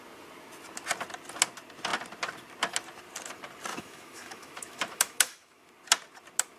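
A run of irregular sharp clicks and taps from the plastic and sheet-metal parts of an IBM ProPrinter III being handled and worked apart by hand, with a few louder knocks near the end.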